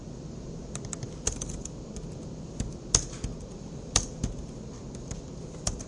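Typing on a computer keyboard: irregular key clicks, with a few louder strokes standing out.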